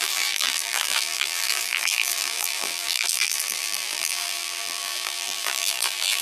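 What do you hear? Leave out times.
Hand tools clinking and scraping against a stripped motorcycle engine crankcase as its case bolts are worked loose.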